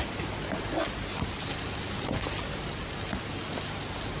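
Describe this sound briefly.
Hands handling glossy booklets and cards on a wooden table: a scattering of light taps and clicks, about six in all.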